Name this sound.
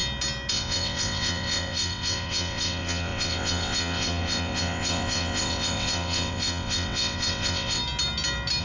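crossing bell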